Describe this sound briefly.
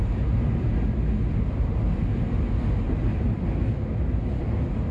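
Running noise inside a Toei 5500 series subway car travelling at steady speed through a tunnel: a constant low rumble of wheels and running gear on the rails.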